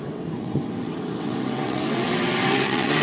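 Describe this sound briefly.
Holden Torana XU-1's straight-six engine revving up and down as the car is driven hard through a cone course, growing louder as it comes close.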